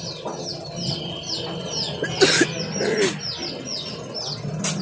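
Birds chirping rapidly, a steady run of short falling chirps several times a second, with a short hiss of compressed air from an air blow gun about two and a half seconds in, blowing dust off a carved wooden door before glazing.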